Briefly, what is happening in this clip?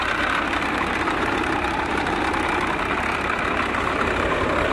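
Massey Ferguson tractor's diesel engine running steadily.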